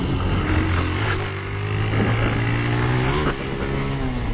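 Honda CG 160 Start motorcycle's single-cylinder four-stroke engine heard from the saddle while riding, its revs rising and then falling away in the second half.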